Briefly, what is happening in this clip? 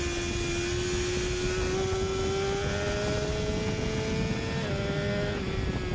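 2019 BMW S1000RR's inline-four engine, fitted with an Akrapovic exhaust, heard on board at speed.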